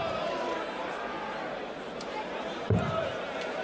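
A steel-tip dart hits a Unicorn bristle dartboard once, with a single sharp thud about three seconds in, over the low murmur of an arena crowd.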